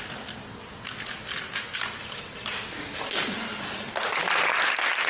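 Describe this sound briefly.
Rubik's cube turning as a 3x3 speedsolve finishes.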